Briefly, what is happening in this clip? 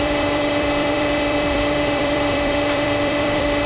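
Hydraulic press pump unit running with a steady, even hum while pressure is slowly built up through the regulator valve, the platens not yet cracking the glass balls.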